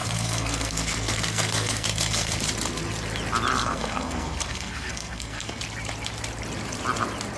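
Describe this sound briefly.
Ducks quacking a few times.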